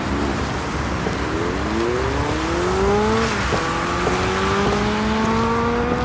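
Car engine accelerating, its pitch climbing, then dropping with a gear change almost three and a half seconds in and climbing again more slowly, with another shift near the end.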